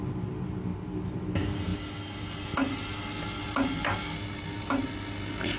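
Truma Trumatic S 3002 gas heater crackling faintly as its flame is turned down from full, with a few sharp ticks about a second apart in the second half over a faint hiss. The sign that the DIY thermostat has tricked the heater into lowering its flame.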